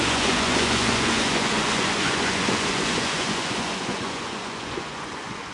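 Water splashing and rushing as a Nissan Navara PRO4X pickup drives through a shallow river crossing, with a low engine hum under it at first. The splashing fades gradually over the second half.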